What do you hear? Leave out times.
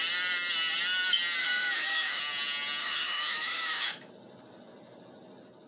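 Cordless metal-cutting saw cutting through a metal BB gun part.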